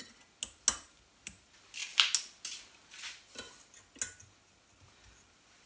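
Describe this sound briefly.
Needle-nose pliers and small metal parts clicking and clinking on a workbench as they are handled.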